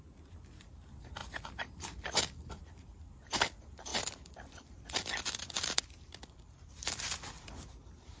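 A Cold Steel SRK knife blade scraped down a ferrocerium rod to strike sparks, as a series of short rasping strokes, the longest about halfway through.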